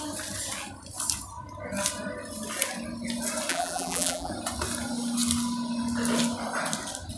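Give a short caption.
Rustling and irregular scraping from a phone being carried and handled while its owner walks along a concrete corridor.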